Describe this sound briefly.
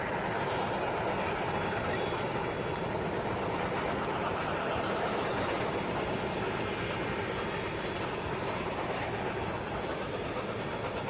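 Distant narrow-gauge steam locomotives working hard upgrade with a long freight train, their exhaust carrying as a steady dense chuffing that swells louder and fades back several times.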